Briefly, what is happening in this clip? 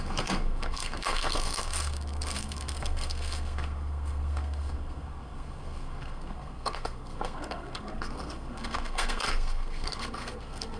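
A small cardboard trading-card box being torn open and handled: crinkling and tearing with scattered sharp snaps.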